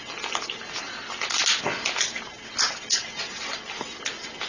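Origami paper being folded by hand, rustling and crinkling as flaps are brought together along existing creases, with several short crackles.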